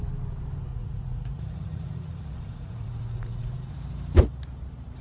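A steady low, engine-like hum, with a single sharp thump a little over four seconds in.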